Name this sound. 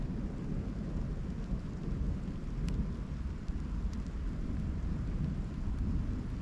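thunder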